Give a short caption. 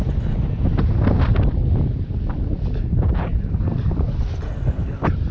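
Wind rushing over the microphone of a camera on a paraglider in flight: a steady loud rumble, heaviest in the lows, with a few short knocks.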